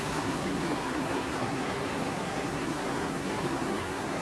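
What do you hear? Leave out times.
Ocean surf breaking and washing over rocks.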